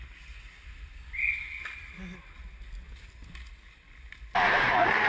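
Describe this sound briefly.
Ice hockey play heard from a skating player's camera: skate blades scraping the ice and sharp clacks of sticks and puck, over a low rumble of movement on the microphone.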